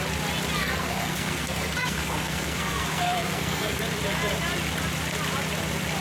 W 40th St, New York, NY, USA - Josephine Shaw Lowell Memorial Fountain
Sounds of water and kids running around the Josephine Shaw Lowell Memorial Fountain, Bryant Park.
United States, 1 April 2022